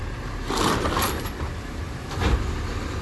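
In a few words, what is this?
garbage truck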